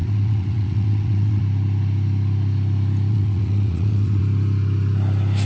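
An engine idling with a steady low drone, with a brief rustle about five and a half seconds in.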